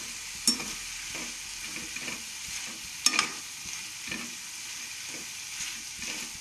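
Chopped ivy gourd, onion and tomato sizzling in oil in a kadai while a metal spatula stirs them, scraping through in repeated strokes. Two sharp knocks of the spatula on the pan come about a second in and a little past three seconds.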